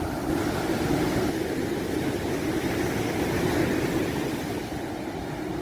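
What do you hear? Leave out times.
Sea surf: waves rolling in one after another and breaking, with wind on the microphone. The sound shifts abruptly a few times.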